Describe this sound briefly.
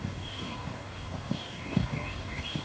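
Hoofbeats of a horse moving over a sand arena.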